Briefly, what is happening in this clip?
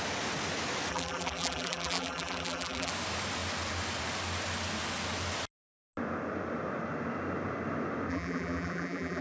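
Steady rush of water pouring down water slides and into the pools of an indoor water park.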